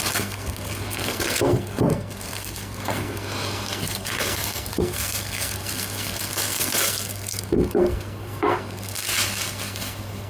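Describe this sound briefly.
Clear plastic shrink-wrap crinkling and tearing in short bursts as it is peeled off a cardboard box set by gloved hands, with several sharp knocks from the box being handled.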